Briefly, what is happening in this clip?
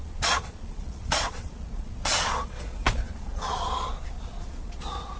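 A man panting hard during burpees.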